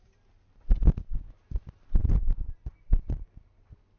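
Handling noise of a handheld phone rubbing and bumping against clothing: a run of low thumps and rustles starting about a second in and stopping shortly before the end, with a few sharper clicks among them.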